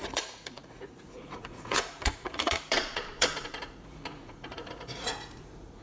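Thin stainless steel panels of a flat-pack mini grill clinking and clicking against each other as they are unfolded and slotted together by hand: a string of sharp metallic clicks, bunched between about two and three and a half seconds in, with one more near the end.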